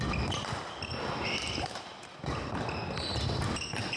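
Badminton rally on an indoor court: sharp racket hits on the shuttlecock, footfalls and short high shoe squeaks on the court floor, with a loud thud just after the start.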